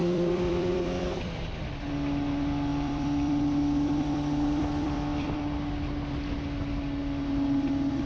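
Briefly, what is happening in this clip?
A 1966 Suzuki T20 (X-6 Hustler) 250 cc two-stroke twin engine under way: running steadily.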